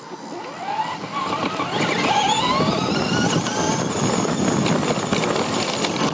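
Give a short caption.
Electric RC car's motor whining, its pitch rising and falling over and over as the car speeds up and slows, over the rumble of its tyres on gravel and pavement.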